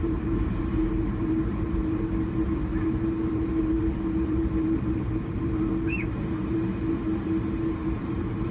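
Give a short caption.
Steady cabin noise inside an Airbus A220-100 airliner: its Pratt & Whitney PW1500G geared turbofans running, a constant rumble with a steady hum.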